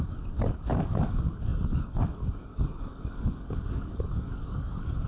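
Wind rushing and buffeting over the microphone of a Yamaha Xmax 300 maxi scooter riding at road speed, with the scooter's running and road noise underneath. The gusts come unevenly, strongest about half a second in.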